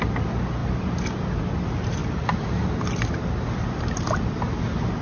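Pieces of cut smoked sausage slid off a plastic cutting board, dropping into a pot of water with a few soft, scattered plops and taps over a steady low rumble.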